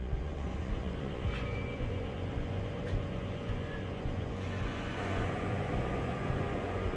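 The Frances Barkley's deck crane hoisting a tub of cargo off the ship, its machinery running steadily over the low hum of the ship's engine; the machine noise grows louder about four and a half seconds in as the load is lifted.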